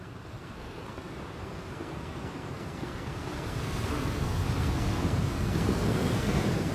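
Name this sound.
wind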